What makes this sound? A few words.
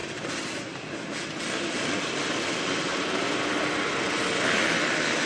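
motorcycle engines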